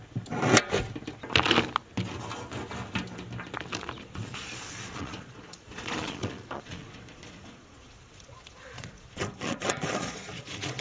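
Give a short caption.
Kitchen knife cutting vegetables on a cutting board: separate cuts through an onion.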